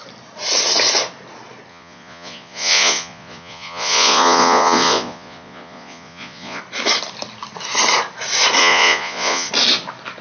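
People slurping bacon carbonara fire noodles and their sauce from small bowls: a run of about six separate slurps, the longest about halfway through and a short sharp one near the end.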